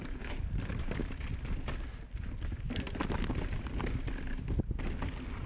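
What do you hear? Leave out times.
Mountain bike riding fast down dirt singletrack: wind buffets the action camera's microphone in a heavy, steady rumble, while tyres roll over dirt and leaf litter and the bike gives off frequent sharp clicks and rattles over the bumps.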